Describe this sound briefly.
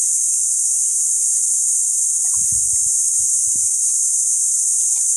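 Steady high-pitched drone of an insect chorus.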